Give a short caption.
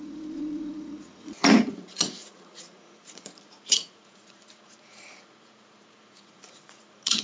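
Small metal tools and gun parts clicking, clinking and knocking at a workbench.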